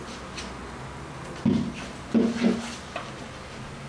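Glue stick rubbed across a notebook page in a few faint strokes, then three soft knocks in the middle, the loudest about two and a half seconds in.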